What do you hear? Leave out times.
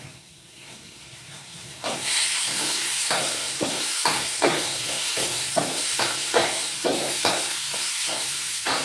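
Ground spice paste (bumbu) frying in a little oil in a wok, sizzling while a spatula stirs and scrapes it in repeated strokes.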